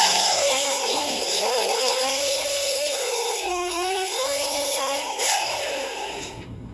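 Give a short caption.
Die grinder with a Scotch-Brite abrasive wheel working the edges of a carbon-fibre chassis plate: a whine that keeps rising and falling in pitch as the wheel bears on the edge.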